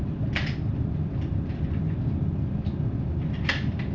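Two sharp clicks about three seconds apart as a semi-automatic pistol is handled between shots, over a steady low hum.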